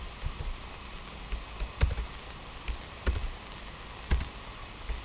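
A handful of separate computer keyboard key clicks and taps, about five spread unevenly, over a steady background hiss.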